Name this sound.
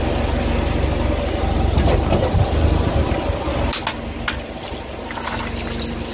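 car tyre crushing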